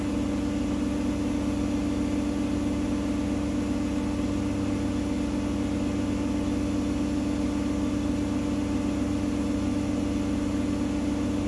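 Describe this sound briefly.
Gorenje SensoCare WAE74 front-loading washing machine spinning at full speed with a steady hum, its motor running quietly on freshly replaced bearings, the worn-out drain pump being the noisiest part.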